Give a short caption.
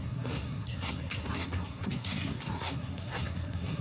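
Close-miked eating of snow crab and Dungeness crab: crab shells and legs cracking and snapping over and over, with chewing and mouth sounds.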